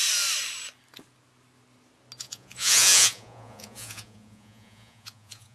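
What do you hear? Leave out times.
Cordless drill with a socket running the nuts down on wire rope cable clamps, cinching them onto a looped exercise-machine cable.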